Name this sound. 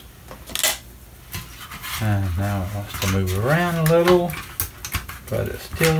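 voice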